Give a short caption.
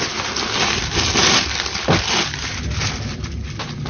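Plastic packaging and fabric crinkling and rustling as a folded suit set is handled and unwrapped.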